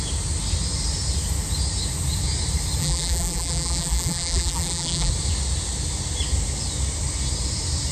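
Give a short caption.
Outdoor ambience.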